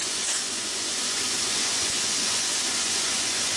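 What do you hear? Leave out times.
Diced chicken thigh sizzling in hot oil in a nonstick frying pan, stirred with a wooden spatula that adds small scrapes and taps.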